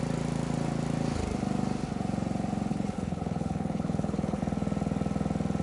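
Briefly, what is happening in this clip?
Poulan Pro tiller's small gasoline engine running steadily.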